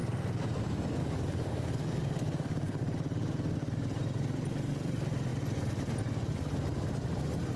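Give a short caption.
Motor scooter's small engine running steadily as it rolls slowly through traffic, with road and wind noise over it.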